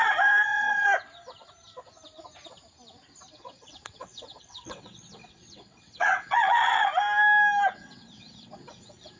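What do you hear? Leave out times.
Rooster crowing again and again.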